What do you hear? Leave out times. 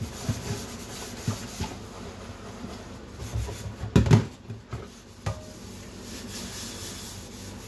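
Dishes being washed by hand in a stainless steel sink.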